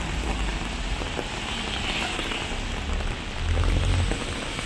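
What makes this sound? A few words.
rain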